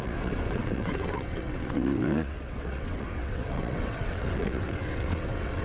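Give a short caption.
Off-road racing engine running hard under load, its pitch rising and falling as it revs up and down.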